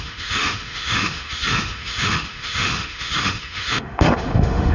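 BM-21 Grad truck-mounted multiple rocket launcher firing a salvo: rockets leave the tubes in a rapid, even series, about two a second. About four seconds in comes one sharp bang, the loudest sound.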